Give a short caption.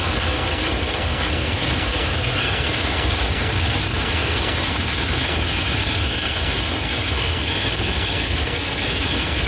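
Ballast regulator working along the track, sweeping leftover ballast stones off the rails. A steady engine rumble sits under a hiss of brushed stones that grows gradually louder as the machine draws nearer.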